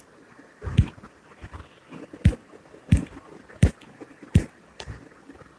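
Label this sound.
clicks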